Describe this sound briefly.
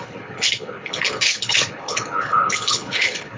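Small cardboard box of an eyeshadow palette being handled and opened.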